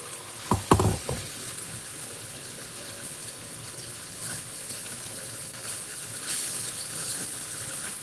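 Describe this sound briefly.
Tomatoes and peppers sizzling in a Staub cast-iron pot on a gas burner, a steady hiss as they release their juices and start to boil.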